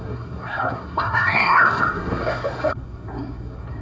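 Splashing in a swimming pool with girls' high-pitched shouts. About a second in comes the loudest part, a burst of splashing and excited shrieks, which cuts off abruptly just before three seconds in.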